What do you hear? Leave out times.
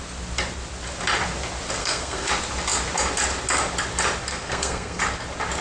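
Irregular light clicks and knocks of equipment being handled on a wooden bow tiller board, over a faint steady low hum.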